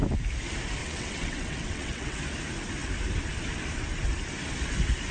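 Hurricane rain and wind: a steady rush of heavy rain with a low rumble of wind buffeting the phone's microphone. It cuts off suddenly just before the end.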